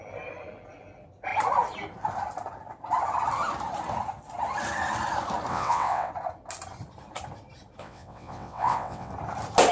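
Spin Master BB-8 toy droid driving about, its drive motor whirring and the ball rolling across the floor in runs of a few seconds with short pauses.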